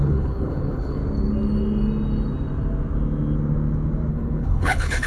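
Bajaj Dominar 400's single-cylinder engine idling steadily while the motorcycle stands still, with a few sharp clicks near the end.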